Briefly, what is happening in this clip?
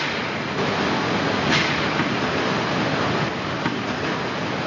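Coupled Tsubasa and Yamabiko Shinkansen trainsets standing at the platform, with a steady mechanical running noise.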